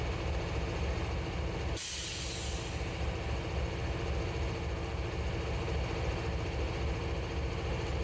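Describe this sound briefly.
CSX diesel-electric locomotive's engine running with a heavy, pulsing rumble.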